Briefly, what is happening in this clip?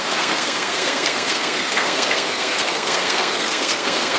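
Hailstorm: small hailstones pelting down steadily, a dense, even patter of countless tiny impacts.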